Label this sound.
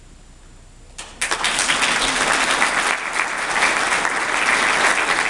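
audience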